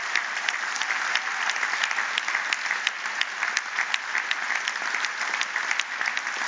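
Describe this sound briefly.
A large hall audience applauding steadily, with many sharp single claps standing out from the even clatter.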